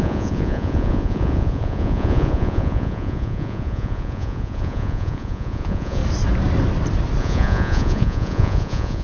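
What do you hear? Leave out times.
Storm-force wind battering a tent, heard from inside: a loud, continuous low rumble of gusts with frequent sharp flaps and cracks of the tent fabric.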